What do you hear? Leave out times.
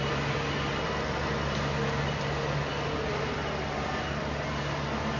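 Kubota DC-70 combine harvester's diesel engine running steadily while the machine is driven on its rubber tracks.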